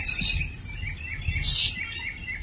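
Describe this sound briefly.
Cap of a two-litre soda bottle being unscrewed, the carbonation hissing out as it loosens: a long hiss.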